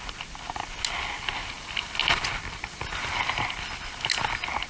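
Baitcasting reel being cranked to retrieve a lure: a soft whir in two stretches while the handle turns, with a few sharp clicks, the loudest about two seconds in.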